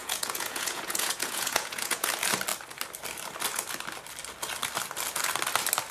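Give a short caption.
Small plastic furikake sachets and their box crinkling as they are handled.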